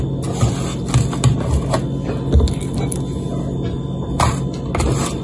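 Raw duck legs being laid by hand into a plastic food container on a bed of coarse sea salt: scattered light clicks and taps of meat, salt grains and plastic, a louder tap about four seconds in.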